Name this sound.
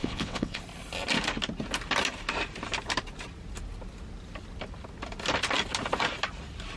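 snack bag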